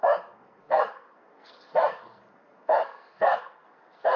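Finnish Spitz barking at a squirrel up in a tree, seven short, sharp barks at an uneven pace of about one or two a second, sometimes in quick pairs. The dog wears a protective cone collar.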